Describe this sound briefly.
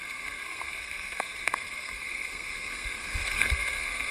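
Rushing water of a rocky mountain creek heard from a tube drifting downstream.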